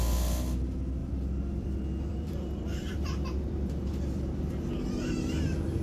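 Double-decker bus engine and drivetrain rumbling steadily, heard from inside the bus while it drives. A short hiss comes right at the start, and brief high, wavering squeaks come about halfway through and again near the end.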